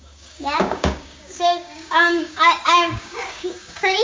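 A child's voice vocalizing without clear words, with a sharp knock about a second in.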